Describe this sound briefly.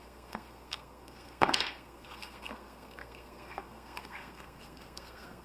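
Handling noise from unboxing Klipsch R6 neckband earphones: light clicks, taps and rustles as the neckband and its cables are lifted and unwound from the foam-lined box.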